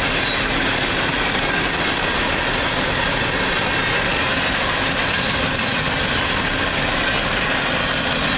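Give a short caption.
Empty coal hopper cars of a freight train rolling past, with the steady noise of steel wheels running on the rails.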